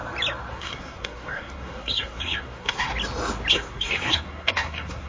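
Pet budgerigars chattering softly: a scattered run of short, high chirps, a few of them falling in pitch.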